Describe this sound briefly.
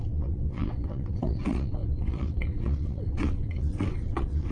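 A person biting into and chewing a Kit Kat chocolate wafer bar: faint, irregular crunches of the wafer as it is chewed.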